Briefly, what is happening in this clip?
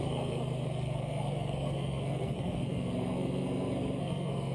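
International Harvester Scout II engine running under the truck at track speed, heard from its front air dam with road and wind noise.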